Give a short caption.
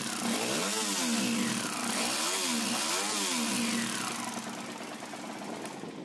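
Suzuki Gixxer SF single-cylinder motorcycle engine running and being blipped.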